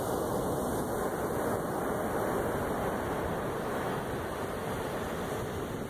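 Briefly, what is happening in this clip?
Ocean surf washing up a sandy beach, a steady rush, with wind noise on the microphone.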